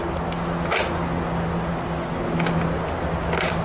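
Light clicks of chrome knurled control knobs being pushed back onto a Telecaster's potentiometer shafts, the sharpest about a second in and a few more near the end, over a steady low hum.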